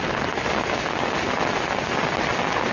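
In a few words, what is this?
rain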